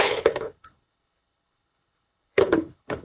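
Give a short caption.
Ice and drink mix tipped from a glass into a plastic blender jar.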